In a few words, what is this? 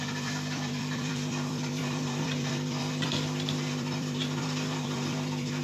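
aquarium equipment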